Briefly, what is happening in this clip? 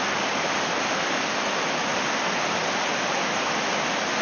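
Waterfall: a narrow single fall of water dropping over a rock ledge into a rocky stream, rushing steadily and evenly.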